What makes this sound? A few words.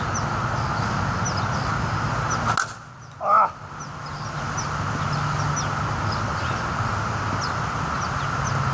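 softball bat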